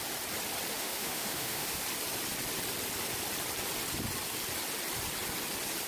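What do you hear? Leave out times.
Heavy monsoon rain pouring down in a steady, dense hiss.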